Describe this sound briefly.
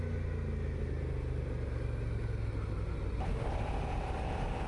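Suzuki SV650S V-twin motorcycle engine running at a steady road speed.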